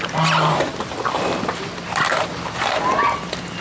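Brown bear cub eating a piece of food off concrete: short bursts of crunching, chewing and snuffling, about three of them.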